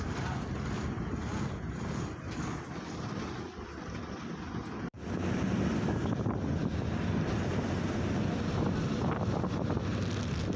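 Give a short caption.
Steady cabin noise inside a moving bus with open windows: the engine running, road rumble and wind through the windows.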